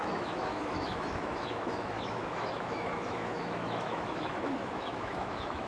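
Small birds chirping over and over, short high calls several times a second, above the steady sound of a stream flowing.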